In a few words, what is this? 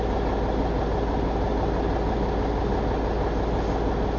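tractor engine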